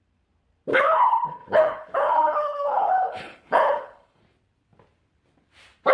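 Small dog barking in alarm at a noise by the door: a quick run of about five barks, one of them drawn out, starting about half a second in, then one more bark near the end.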